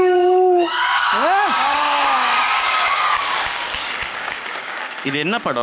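A toddler's voice holds one long note into a microphone for about a second, then a large audience cheers and applauds for about four seconds, with a few whoops. A man's voice comes back in near the end.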